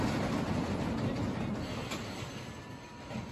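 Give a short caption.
Empty train of a GCI wooden roller coaster running along the wooden track, rumbling and clattering.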